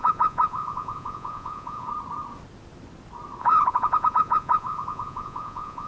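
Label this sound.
zebra dove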